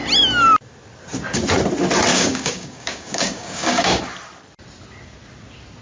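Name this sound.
cat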